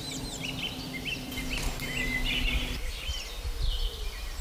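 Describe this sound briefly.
Songbirds singing and calling with many short chirps and trills, over a low wind rumble on the microphone.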